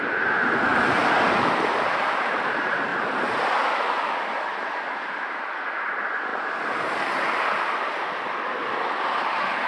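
Boeing 767 jet engines heard from a distance as the airliner rolls out on the runway after touchdown: a rushing noise that swells and fades in slow waves.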